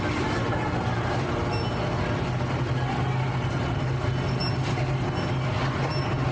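Factory machinery running with a steady low hum and an even mechanical drone, a few faint ticks over it.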